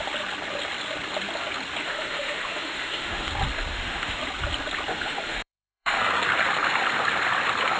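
Flowing river water rushing steadily. It drops out to silence for a split second about five seconds in, then comes back louder and brighter.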